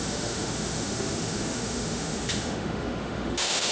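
Steady hiss with a sharp click about two and a half seconds in, then a louder hiss that starts abruptly near the end.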